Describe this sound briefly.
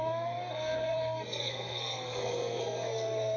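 2019 Formula 1 car's 1.6-litre turbocharged V6 engine accelerating along the track.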